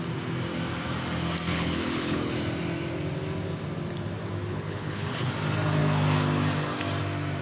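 An engine running steadily, with a few faint clicks over it.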